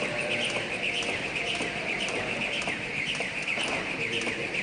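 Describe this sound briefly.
Gym interval timer beeping a start countdown: three short beeps and a long one.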